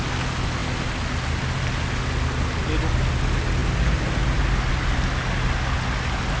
Autour de la fontaine Marocaine du Parc des Thermes.